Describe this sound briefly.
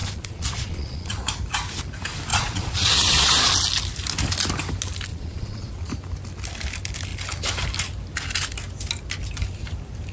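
Small wood fire crackling, with scattered sharp pops.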